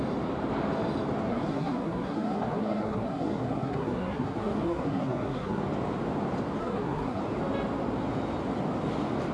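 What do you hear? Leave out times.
Steady, even rumble of distant rail and road traffic.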